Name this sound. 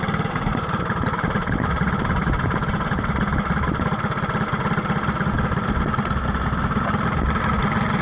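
kart engine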